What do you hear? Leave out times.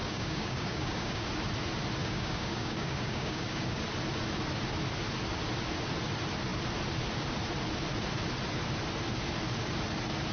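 Small waterfall pouring over a rock ledge into a rocky creek: a steady, even rush of falling and churning water.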